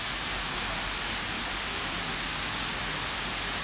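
A steady, even hiss that holds unchanged throughout, with no distinct events.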